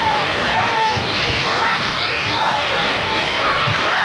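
Basketball arena crowd noise, with sneakers squeaking on the hardwood court and voices calling out during play.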